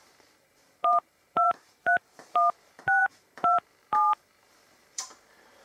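Touch-tone keypad tones of a mobile phone being dialled: seven short two-note beeps at about two a second, each key sounding its own pair of pitches. A brief click follows about a second after the last beep.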